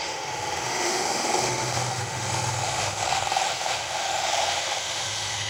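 Small Termite hollowing tool cutting end grain on a wood lathe, taking a finishing pass along the inside wall. A steady cutting noise runs over the steady hum of the lathe.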